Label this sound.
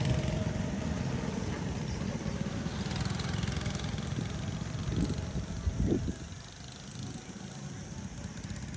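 go-kart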